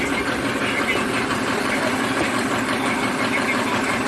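Passenger van's engine idling steadily, with a couple of light knocks about two seconds in.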